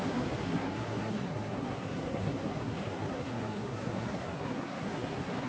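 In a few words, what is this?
ocean waves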